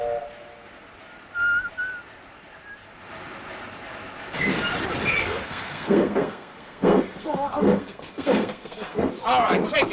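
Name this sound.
steam train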